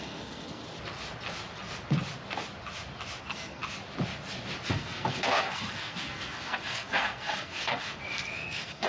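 Irregular rubbing, scraping and clicking handling noises, with one short high squeak a little past seven and a half seconds in.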